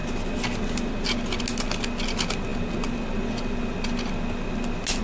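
Scattered light clicks and taps of hands handling a plastic toy and its packaging, with a sharper click about five seconds in, over a steady low hum.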